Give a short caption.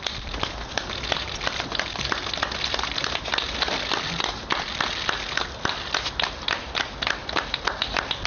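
A crowd applauding.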